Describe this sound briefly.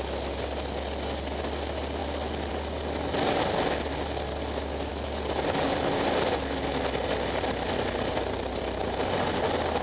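Drivetrain and engine running noise of a 2003 Jeep Wrangler with an NV3550 five-speed and NP231 transfer case, picked up under the vehicle beside the driveshaft.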